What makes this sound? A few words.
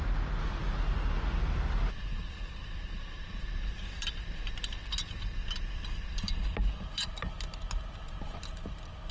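climbing gear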